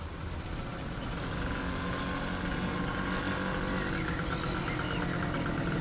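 Motor scooter engine running as the scooter rides up a dirt lane, growing steadily louder as it approaches, with a fast, even rattle in the engine sound from about four seconds in.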